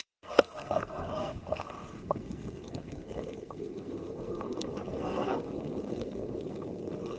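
Skis moving through deep powder snow: a steady low hiss that swells a little about halfway through, with a few faint clicks just after the start.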